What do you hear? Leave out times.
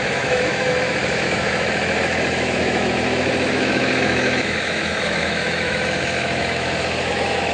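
Diesel engine of an LS compact tractor running steadily while the tractor drives over snow.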